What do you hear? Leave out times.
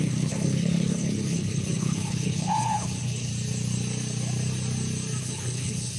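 Small ATV engine running steadily at a distance as the quad bike circles a dirt track.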